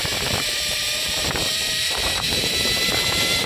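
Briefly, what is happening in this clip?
Zipline trolley wheels running along the steel cable with a high whine that slowly rises in pitch, over heavy wind rush on the microphone.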